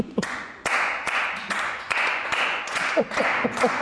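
A few people clapping in steady applause, with a man laughing in short ha-ha bursts at the start and again near the end.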